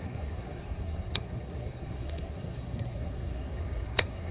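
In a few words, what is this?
fishing reel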